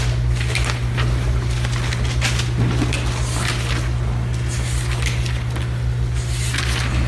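Thin Bible pages being leafed through, a scatter of soft paper flicks and rustles, over a steady low electrical hum.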